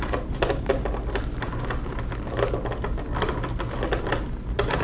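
Carry mechanism of a 1920s Monroe model K mechanical calculator being turned by hand: its small steel levers and gear clicking in a rapid, irregular run of light clicks.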